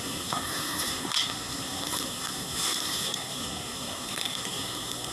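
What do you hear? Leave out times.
Self-contained ion-propelled aircraft (ionocraft) running on high voltage: a steady high-pitched whine with faint crackling and a few sharp snaps.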